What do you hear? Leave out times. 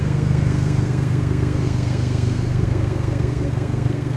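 Fiat 500 Abarth's 1.4-litre turbocharged four-cylinder idling steadily through a tuned aftermarket exhaust, a deep, even burble.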